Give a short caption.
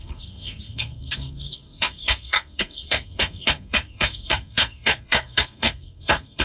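Hammering on wooden boards.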